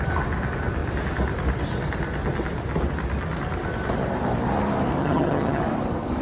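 Steady low rumble and hiss of an underground subway station hall, with a few faint clicks.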